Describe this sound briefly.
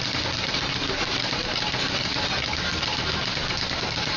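Speed bag being punched nonstop, the bag rattling rapidly and evenly against its rebound board in a fast, unbroken rhythm.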